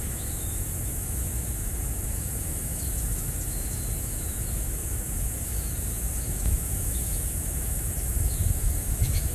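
Outdoor street ambience: a steady low rumble of wind on the microphone with a constant high hiss and a few faint bird chirps. Near the end, loud rustling and knocking as the phone is handled and lowered.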